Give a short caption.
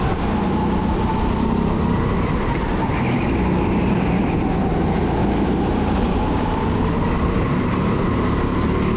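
Onboard sound of a 270cc kart engine running under racing load through a lap, its pitch rising on the straights and dropping into the corners.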